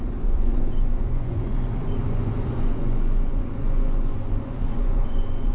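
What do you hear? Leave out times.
A vehicle's engine running steadily while driving on the road.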